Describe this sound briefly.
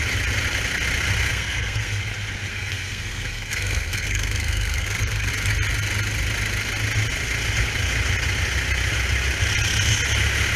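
Racing kart engine running hard, recorded onboard, its level dipping a couple of times and picking up again as the kart goes through corners and down the straights.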